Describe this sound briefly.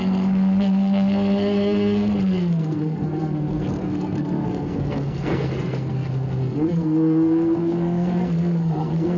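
Lancia Beta Montecarlo rally car's four-cylinder engine at speed, heard from inside the cabin.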